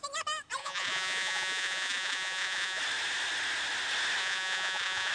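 A man shouting a speech in short declaimed phrases. About a second in, a huge crowd takes over, cheering steadily, heard through an old newsreel recording.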